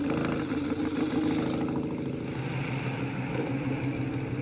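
Motorcycle engine running, its note shifting about halfway through.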